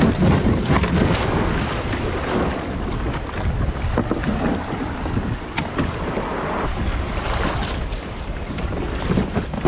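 A sit-on-top kayak being launched from a shingle beach: the hull grinding and clattering over pebbles, then small waves washing around it. Wind buffets the microphone.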